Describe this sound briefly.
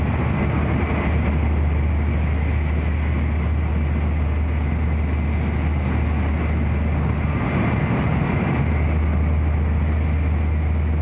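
Running noise of an N700-series Shinkansen heard inside the passenger cabin: a steady low rumble under a broad rushing sound.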